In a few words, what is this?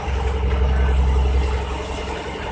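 boat engine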